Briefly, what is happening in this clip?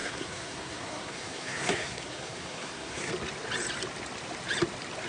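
Shallow rocky creek trickling over stones.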